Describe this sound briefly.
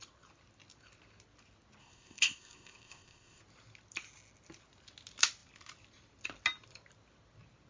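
Snow crab leg shells cracking and snapping in a dozen or so sharp, irregular clicks, with chewing between them.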